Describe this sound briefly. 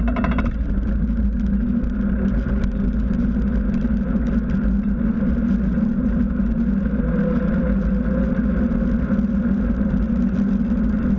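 Steady rumble of wind and road noise from a bicycle ridden on asphalt, picked up by a handlebar-mounted camera.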